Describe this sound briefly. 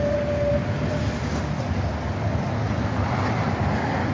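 Zagreb street tram running along its rails, a steady low rumble of wheels and motors mixed with street traffic.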